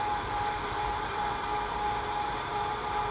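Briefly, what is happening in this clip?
Automatic BGA IC mounting machine running its heating cycle, stepping through preset temperature stages to lift an IC off the board: its hot-air blower gives a steady whir with a constant whine.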